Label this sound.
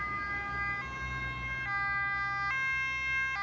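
police siren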